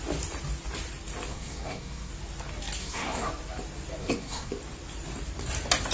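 Bamboo satay skewers clicking against each other and the platter as sate is picked up and eaten, with soft eating sounds and a few sharper clicks near the end, over a steady low hum.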